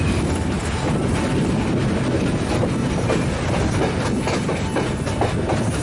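Passenger train running along the track, heard from aboard, with a steady rumble of the carriages and the wheels clicking over rail joints now and then.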